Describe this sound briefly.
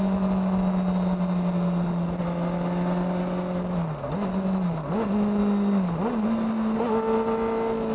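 2007 Kawasaki ZX-6R's inline-four through a Yoshimura undertail exhaust.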